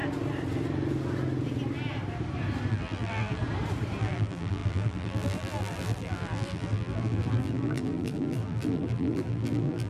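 Street ambience: a steady low engine rumble of traffic with voices talking, and a run of sharp knocks near the end from the wooden pestle in the clay mortar.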